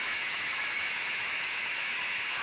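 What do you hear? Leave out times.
Zündapp M50 Bergsteiger moped's 50 cc two-stroke engine running steadily while riding.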